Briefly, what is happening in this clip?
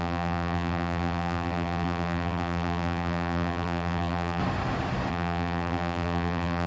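KAI CC 206 diesel-electric locomotive running with a steady engine drone.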